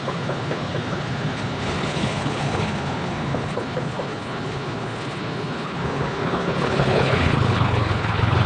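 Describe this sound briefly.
Road traffic.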